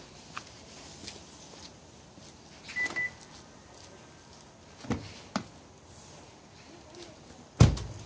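A single short beep from the X-Link alarm's piezo buzzer, sounding as the doors auto-unlock for the approaching smart key. It is followed by a couple of sharp clicks and, near the end, a loud thump as the driver's door handle is worked.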